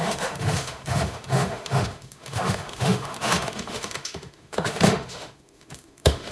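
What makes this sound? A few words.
bread knife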